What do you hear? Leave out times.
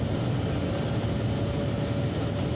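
Train running steadily along the track, heard from the front cab: a continuous rumble of wheels on rails with a faint held tone that drifts slightly in pitch, and a few faint clicks.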